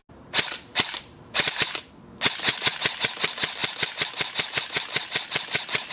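ICS Transform4 CXP UK1 electric airsoft rifle (AEG) with electric blowback firing: two single shots, a short burst, then a long rapid full-auto burst lasting about five seconds.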